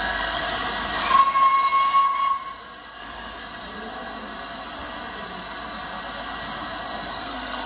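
Steam locomotive 60103 Flying Scotsman hissing steam, then giving one short, steady, single-pitch blast on its steam whistle about a second in. The hiss and whistle stop together about a second later, leaving a quieter steady background.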